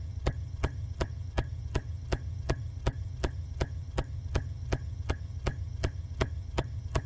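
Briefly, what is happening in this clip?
Intermittent electrical popping from a faulty live-stream audio feed.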